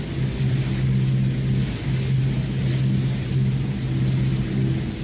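A canal boat's engine running steadily under way, a constant low hum at one pitch.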